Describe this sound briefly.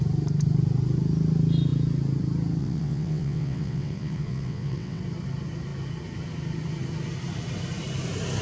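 Motor traffic passing on a road.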